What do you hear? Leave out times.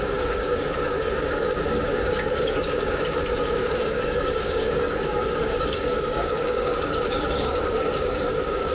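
Garlic pieces deep-frying in a large karahi of hot oil: a continuous, steady sizzle and bubbling of the oil, over a steady hum.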